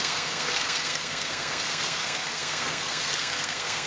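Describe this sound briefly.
Radiator recycling machine running: a steady, dense hiss and patter of crushed copper and aluminium radiator granules shaking across the vibrating separating table and conveyor, with a faint low machine hum underneath.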